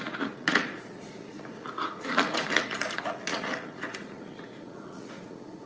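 Craft materials being handled at a cardboard box: quick bursts of scraping, rustling and clicking in the first second and again from about two to three and a half seconds in, then only faint handling.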